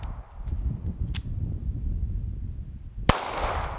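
A single 9mm shot from a Zastava M88A pistol about three seconds in, a sharp crack followed by a long fading tail. A few light clicks come in the first second and a half, over a steady low rumble.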